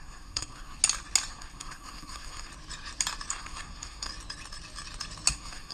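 Metal spoon stirring two spoonfuls of milk with powdered sugar in a small bowl, clicking and scraping against the sides in a quick, irregular run. This is the sugar being dissolved into a milk glaze.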